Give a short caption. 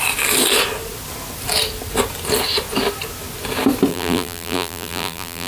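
Close-miked eating of a crisp rose apple (wax apple).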